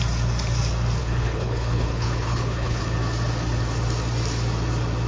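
Steady low mechanical hum, such as room machinery running, with a few faint handling clicks from eating by hand early on; the hum cuts off abruptly near the end.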